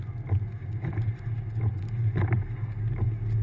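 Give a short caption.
1999 Subaru Forester's flat-four engine running with a steady low drone while driving through deep snow, with frequent irregular knocks and bumps from the car moving over the snow-covered road.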